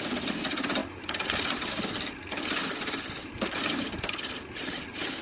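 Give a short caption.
Burt wood lathe running while a hand-held turning tool cuts a spinning wood blank: a harsh, rough cutting noise broken by many short gaps.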